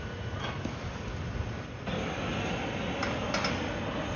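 Handheld gas torch opening up about two seconds in with a steady rushing hiss as its flame heats the neck of a blown glass vase, over a steady background drone. A couple of light clicks come near the end.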